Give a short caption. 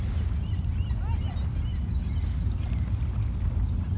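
Calm lakeshore ambience: a steady low rumble of wind and water.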